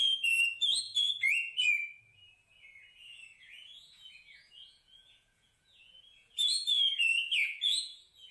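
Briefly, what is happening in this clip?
Female Oriental magpie-robin (kacer poci) singing a call to draw a male.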